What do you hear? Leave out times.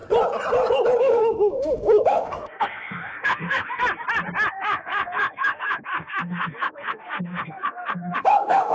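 Fake dog barking: an aggressive stretch of dense barking.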